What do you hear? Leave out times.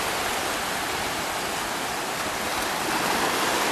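Ocean surf breaking on a rocky shore.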